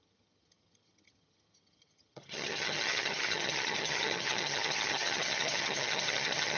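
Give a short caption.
A single click.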